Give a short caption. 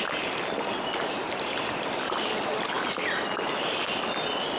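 Small waves lapping and splashing in shallow lake water, with many short sharp splashes, and birds chirping in the background.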